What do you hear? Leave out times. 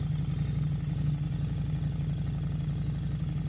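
Custom Harley-Davidson V-Rod's liquid-cooled V-twin idling steadily through a short custom exhaust.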